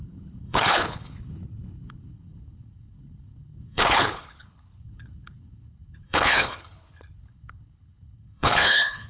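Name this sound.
pistol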